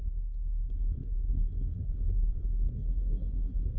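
Car cabin noise while driving: a steady low rumble of the engine and tyres on the road, heard from inside the car.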